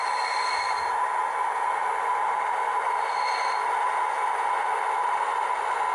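HO-scale model of a CFR EA 060 electric locomotive with a ZIMO sound decoder, its small speaker playing a steady electric-locomotive running sound as the model pulls up at the platform and stops. Two brief high tones come through, one near the start and one about three and a half seconds in.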